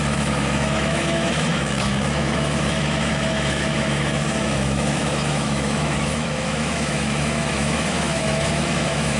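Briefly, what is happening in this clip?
Gehl SL 5640 skid steer loader on its VTS tracks, its engine running steadily under load as it works across a dirt pile, with a few short knocks.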